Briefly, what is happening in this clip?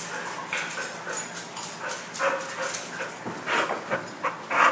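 A dog whimpering and panting while it plays at fetching its toy.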